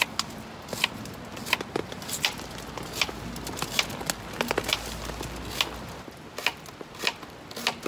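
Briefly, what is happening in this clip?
Kitchen knife chopping peeled garlic cloves on a plastic cutting board.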